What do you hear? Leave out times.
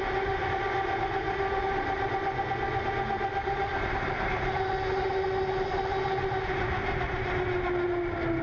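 Go-kart motor heard from onboard, running continuously with a whine whose pitch rises and falls as the kart speeds up down the straights and slows into corners, over steady rumble and road noise.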